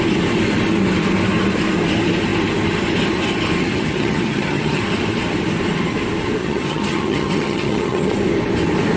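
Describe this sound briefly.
A freight train's cars rolling past.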